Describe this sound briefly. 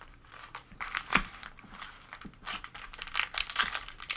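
Foil-wrapped trading card packs crinkling as they are lifted out of an opened cardboard hobby box and stacked.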